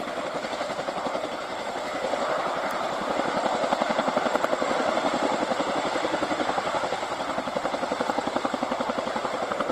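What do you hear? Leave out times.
Boeing CH-47F Chinook's twin turboshaft engines and tandem rotors running at lift-off power as it rises off the ground and hovers low, with a steady, rapid beat of the rotor blades.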